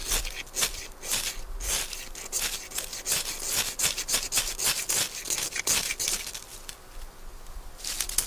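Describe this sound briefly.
Birch bark being torn and shredded by hand into tinder: runs of small rips and crackles in spells, with short pauses between.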